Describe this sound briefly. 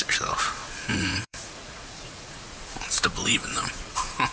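Anime dialogue in Japanese: characters speaking in two short stretches.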